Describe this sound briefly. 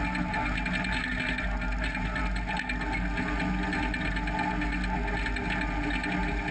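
John Deere 850J crawler dozer's diesel engine running steadily under load while the machine pushes dirt with its blade.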